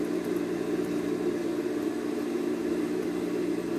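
Steady mechanical hum holding several fixed low pitches, unchanging throughout.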